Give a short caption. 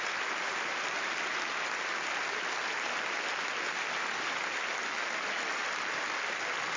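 Large crowd applauding steadily, starting suddenly and keeping up an even, dense clapping.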